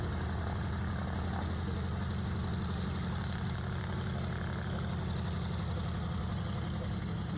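Curtiss C-46 Commando's twin Pratt & Whitney R-2800 radial engines running steadily at low power, a deep, even rumble.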